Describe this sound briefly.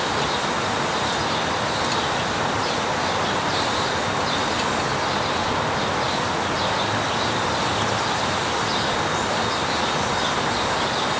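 Steady road noise of a moving car, tyres on the road and wind.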